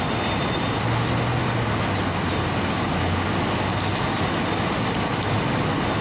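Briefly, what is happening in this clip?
Steady rushing of water pouring through a dam spillway, with a few faint high ticks.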